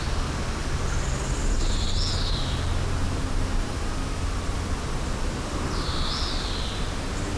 quarry, Marušići, Croatia - void voices - stony chambers of exploitation - poems